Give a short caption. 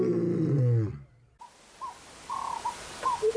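Burchell's coucal giving its bubbling call.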